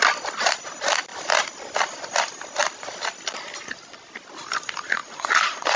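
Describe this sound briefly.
Close-miked ASMR eating mouth sounds.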